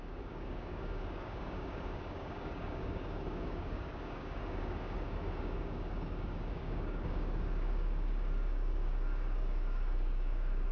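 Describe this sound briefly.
Semi-truck's diesel engine running while backing up, with a reversing alarm beeping steadily.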